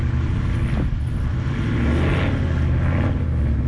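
Four-wheel-drive ute's engine running steadily under load as it drives through soft sand, a low drone with a hiss of tyres and sand over it that swells about halfway through.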